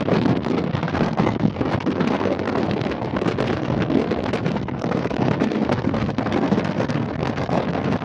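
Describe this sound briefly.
Motorcycle riding at speed: steady wind rush buffeting the bike-mounted camera's microphone, over engine and road noise.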